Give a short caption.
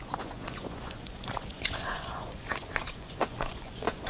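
Close-miked chewing and wet mouth sounds of a person eating momo dumplings in sticky chili sauce, with many sharp clicks at irregular intervals.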